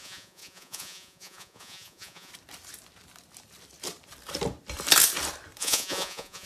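Clear-based icy snow fizz slime being played with by hand, crackling. Faint at first, it gets louder from about four and a half seconds in.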